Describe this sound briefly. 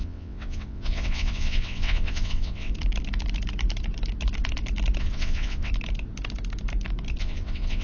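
Fast typing on a GK61 mechanical keyboard with lubed Gateron Optical Yellow linear switches: a dense, unbroken run of key clicks at about 100 words per minute, with a couple of brief pauses.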